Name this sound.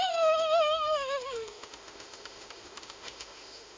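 eating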